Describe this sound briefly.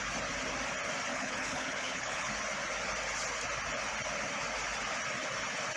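Steady, even rushing background noise with a faint low hum.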